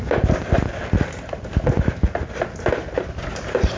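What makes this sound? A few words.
slime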